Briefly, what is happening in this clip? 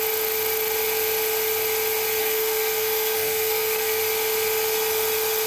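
Metal lathe running steadily with a constant whine while turning the outer diameter of a collet chuck blank.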